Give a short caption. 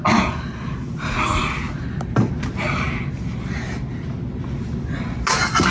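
Wrestlers' blows and falls: four sharp thuds or slaps.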